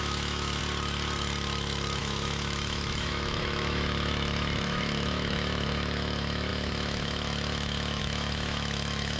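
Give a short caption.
Gas-powered two-man earth auger running steadily as it bores a footing hole in the soil.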